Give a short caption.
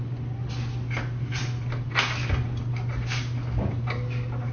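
Small clicks and scrapes of handling as a plastic four-pin fan plug is worked off its header on a circuit board.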